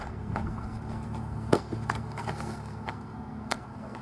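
A softball smacking into a catcher's mitt with one sharp pop a little under two seconds in, followed by a few lighter clicks, over a steady low rumble.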